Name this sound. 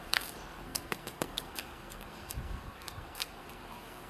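clicks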